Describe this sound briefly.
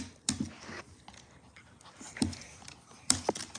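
Pomeranian breathing hard in irregular short breathy bursts.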